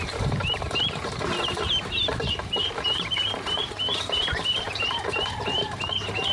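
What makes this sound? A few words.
duckling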